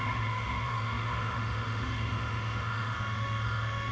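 Mini milling machine with a 1 hp servo motor conversion, running its spindle at top speed, about 3,340 RPM. It makes a steady whine of several tones over a low hum.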